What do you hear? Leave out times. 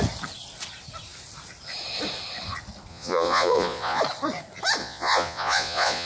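Flock of domestic ducks and geese calling.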